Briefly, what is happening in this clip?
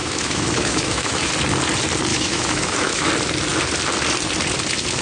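Steady rain falling on a tiled patio: a dense, even hiss of drops striking wet tiles.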